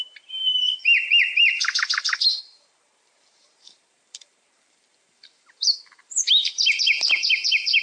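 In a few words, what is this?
bird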